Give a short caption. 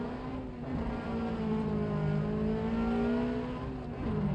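Toyota Corolla's swapped-in 3S-GE BEAMS twin-cam four-cylinder engine, heard from inside the cabin, accelerating hard and being run up and down through the gears.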